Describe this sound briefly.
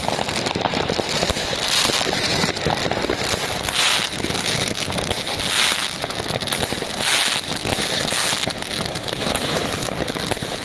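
Many consumer fireworks going off at once: rockets, ground fountains and firecrackers. They make a steady crackling din with frequent sharp bangs at irregular intervals.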